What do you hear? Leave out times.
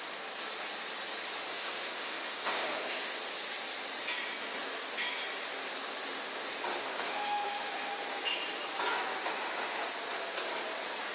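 Steady hissing machine noise with scattered metal clanks and knocks from an electro-pneumatic roller-conveyor line moving a cast-iron engine block through its lift, turntable and pusher.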